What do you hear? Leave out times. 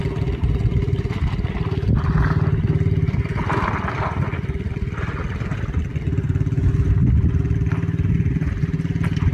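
Small dirt bike's engine running as it rides off down a snowy track.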